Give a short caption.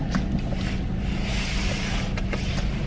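Steady low hum of an idling car heard inside its cabin.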